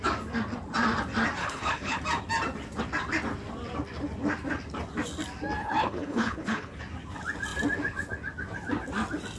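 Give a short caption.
Mixed flock of chickens and ducks clucking and calling as they crowd round scattered feed, over many short taps and rustles.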